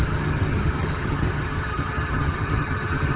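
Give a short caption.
Yamaha RD125LC YPVS two-stroke engine pulling along at a steady speed over a heavy low wind and road rumble.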